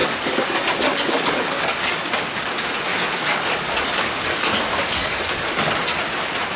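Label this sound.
spray can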